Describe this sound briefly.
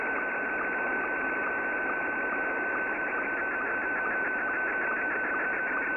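Weak slow-scan television (SSTV) signal from a pirate shortwave station, heard in lower sideband on an Icom IC-R9500 receiver under a steady hiss of static. It is mostly a steady tone.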